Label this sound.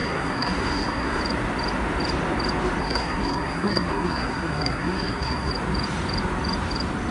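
insect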